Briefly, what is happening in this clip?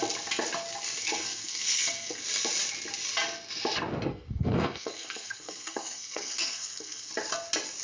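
Ginger, garlic and cashew pieces sizzling in hot oil in a stainless steel pan, with many light clicks and taps.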